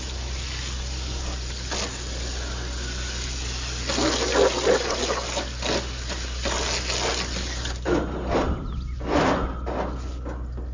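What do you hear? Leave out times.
Garden hose pistol-grip spray nozzle jetting water against an air conditioner condenser coil from inside the unit, a steady hiss of spray.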